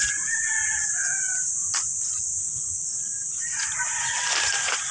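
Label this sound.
rooster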